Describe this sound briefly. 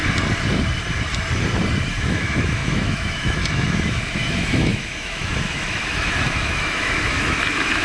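Wind buffeting the microphone of a camera on a mountain bike speeding downhill on asphalt, a gusty rumble that swells and eases, over a steady hum of the tyres rolling on the road.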